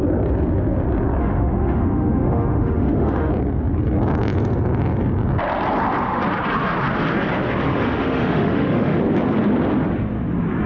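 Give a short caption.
Aircraft flying overhead at an air show: a loud, steady rushing engine noise with a slowly sweeping, phasing tone as the planes pass.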